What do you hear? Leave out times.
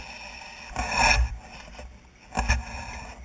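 Radio-controlled rock crawlers driving over rocks: a faint electric motor and gear whine with tyres scraping and grinding on rock.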